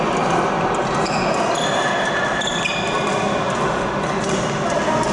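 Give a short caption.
Badminton rally: sports shoes squeaking on the court floor in short chirps, with the sharp clicks of rackets hitting the shuttlecock.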